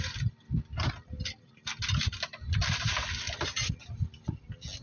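Clicks, clinks and knocks of fishing tackle being handled as a rod with a spinning reel is picked up, with a longer rasping stretch about two to four seconds in.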